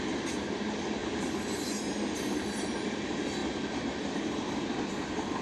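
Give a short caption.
Freight cars of a mixed freight train rolling steadily past, wheels running on the rails in a continuous rumble.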